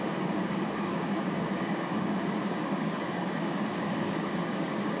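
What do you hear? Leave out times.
Steady machine hum throughout, broken by fingertip taps on a car windshield.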